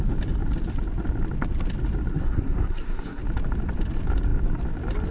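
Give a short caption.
Wind rumbling over the microphone of a bicycle-mounted action camera while riding on a paved road, with faint scattered clicks.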